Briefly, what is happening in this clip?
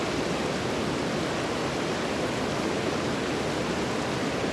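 Mountain creek rushing over rocks in whitewater rapids: a steady, even rush of water.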